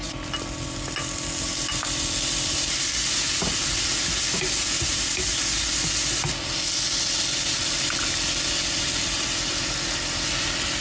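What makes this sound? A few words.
frying pan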